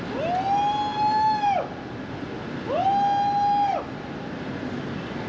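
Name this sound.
siren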